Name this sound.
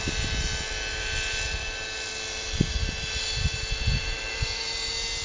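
model helicopter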